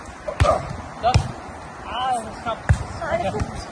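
A volleyball being struck by players' hands and forearms during a rally: three sharp hits, the last the loudest, with short shouted calls between them.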